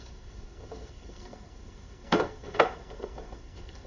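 Two sharp clicks about half a second apart, with faint handling noise around them, as hard plastic trim parts on a motorcycle trunk lid are handled and pulled at.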